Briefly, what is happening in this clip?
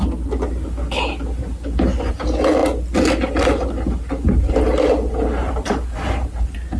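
Small plastic containers with screw lids being picked up and set down on a carpet, amid soft footsteps: a string of light, irregular knocks and rustles.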